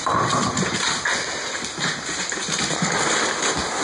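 A corgi's claws clicking and scrabbling on a hardwood floor as it runs, in quick irregular taps, with a couple of sharper knocks near the start.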